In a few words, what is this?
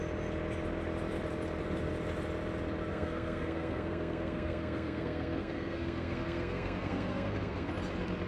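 train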